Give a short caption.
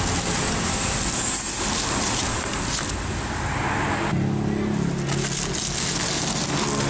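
Clear plastic wrapping crinkling and cardboard rustling as a motorcycle exhaust is handled out of its box, over a low steady drone.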